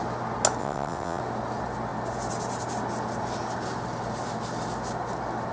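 Paintbrush scratching on canvas in a quick run of short strokes about halfway through, over a steady low hum and hiss. A single sharp click a little under half a second in is the loudest sound.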